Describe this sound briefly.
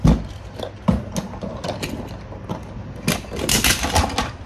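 Diecast toy cars rolling across a wooden tabletop and knocking into a heap of other toy cars: many small metal-and-plastic clicks and clinks, with stretches of wheels rumbling on the wood.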